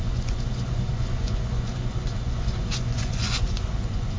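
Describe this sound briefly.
Steady low background rumble, with faint scratching of a pen writing on paper.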